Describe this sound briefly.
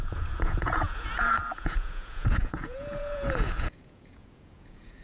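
Small waves washing in at the water's edge, with wind buffeting the microphone and a few voices.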